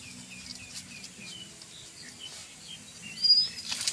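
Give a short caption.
Small birds chirping in quick, short high notes throughout, over rustling and snapping of dry sticks and brush.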